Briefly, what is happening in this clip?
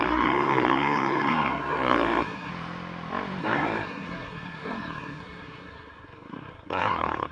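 450cc four-stroke dirt bike engine ridden hard, the revs climbing and falling as the throttle is opened and shut.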